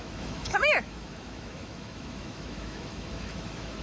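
One short, high-pitched vocal squeal that rises and falls in pitch about a second in, over the steady background hum of a large indoor play venue.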